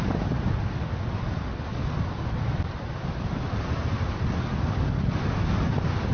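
Strong wind buffeting the microphone: a loud, gusting low rumble with no clear tones.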